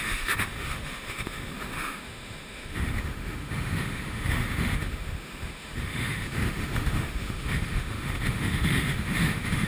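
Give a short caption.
Strong wind buffeting the microphone in uneven gusts, with surf breaking on the shore.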